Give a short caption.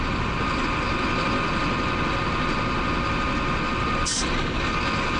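Steady engine and road drone inside a Chenglong truck's cab while cruising at highway speed.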